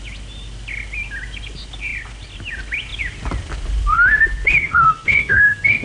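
A person whistling a tune in short gliding notes, faint at first and much louder from about three and a half seconds in.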